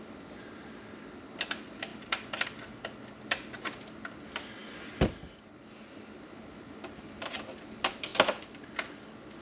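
Sharp plastic clicks and taps from handling a rechargeable COB camping lantern and its charging cable, in two clusters. About five seconds in there is one heavier knock, the loudest sound, as the lantern is set down on the table.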